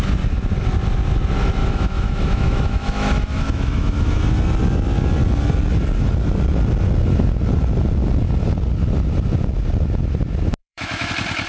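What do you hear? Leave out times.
Kawasaki Ninja 650R parallel-twin motorcycle under way, heavy wind rush with the engine note rising and falling underneath.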